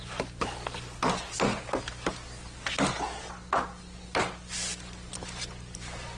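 Wooden rafter boards knocking against one another as a stack of rafters on sawhorses is shifted and pulled into line: a dozen or so sharp, irregular knocks, thinning out near the end.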